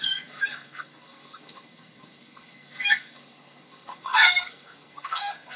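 Husky puppy giving about five short, high-pitched yelps and whimpers, the loudest about four seconds in, while a thermometer is held in its rear to take its temperature.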